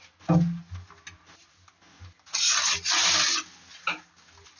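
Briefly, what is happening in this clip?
Laminated cabinet door being swung on its concealed cup hinges, giving several short rubbing and knocking sounds as the door and hinges move.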